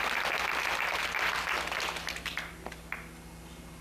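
Audience applauding, the clapping thinning out about two and a half seconds in and ending with a few scattered claps.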